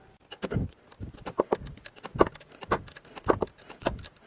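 Socket wrench on a 14 mm socket working an alternator mounting bolt loose: a string of short metallic clicks, unevenly spaced, a few a second.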